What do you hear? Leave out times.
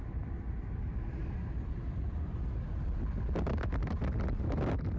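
Car driving at highway speed, with a steady low road and engine rumble heard from inside the cabin.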